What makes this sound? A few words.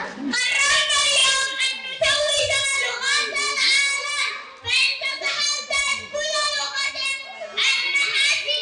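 children's voices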